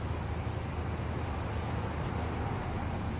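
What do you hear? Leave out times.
Insects trilling: one steady, unbroken high-pitched note over a low background rumble, with a few scattered faint clicks.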